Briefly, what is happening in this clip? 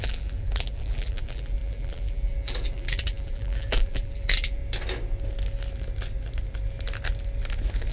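Handling sounds as hot dog sausages are laid one by one on a stainless steel grill grate.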